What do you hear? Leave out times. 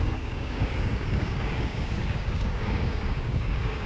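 Mountain bike riding down a dirt flow trail, heard from a GoPro on the bike or rider: tyre rumble and rattling over the ground, with wind noise on the camera's microphone.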